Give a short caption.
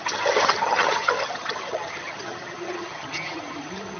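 Monkeys swimming and splashing in pool water.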